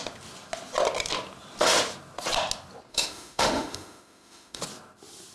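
Empty trading-card hobby box being packed up and closed by hand: a run of light cardboard knocks and taps, with a brief scrape about one and a half seconds in, the sharpest knock a little over half a second in.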